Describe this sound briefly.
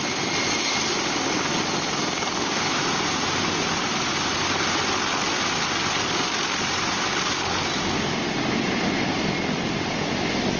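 CH-53E Super Stallion heavy-lift helicopters running with rotors turning: a steady dense turbine-and-rotor noise with a thin high whine.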